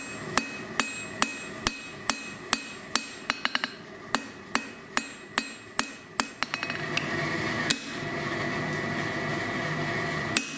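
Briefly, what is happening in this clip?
Hand hammer striking hot steel on an anvil.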